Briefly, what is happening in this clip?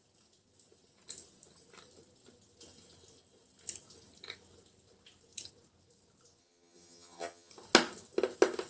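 Close-miked crunching and chewing of dry white chips.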